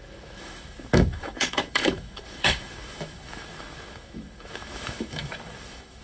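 Glossy wooden galley cupboard doors being opened and shut by hand, with several sharp clicks and knocks from their latches and doors. The loudest knock comes about two and a half seconds in, and fainter ones follow.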